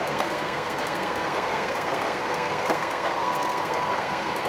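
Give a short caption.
Northern class 319 electric multiple unit running at speed, heard from inside the carriage: a steady rumble of wheels on rail with a steady whine through it.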